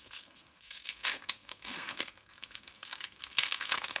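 Foil Pokémon trading card booster pack being torn open by hand, its wrapper crinkling and ripping in a run of quick crackles.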